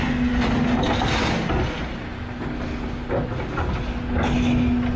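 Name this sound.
hum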